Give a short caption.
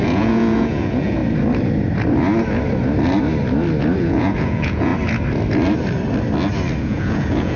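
Several motocross bikes revving their engines up and down at the starting gate, the blips overlapping one another.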